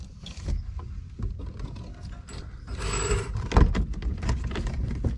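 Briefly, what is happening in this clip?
Irregular clicks, light knocks and rattles of plastic and metal fuel-system fittings being handled and pushed into place under a car.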